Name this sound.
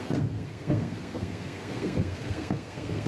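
footsteps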